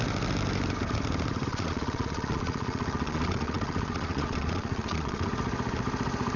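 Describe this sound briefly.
Honda Magna 50's small single-cylinder engine running.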